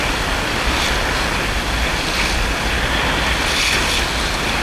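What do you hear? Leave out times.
Water rushing and splashing along the hull of a Drabant 27 sailboat under sail, over a steady low rumble of wind buffeting the microphone.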